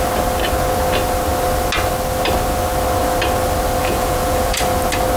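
Light, sharp clicks at uneven intervals from the adjustment dial of an ultra short throw projector wall mount being turned by hand, over a steady two-tone hum.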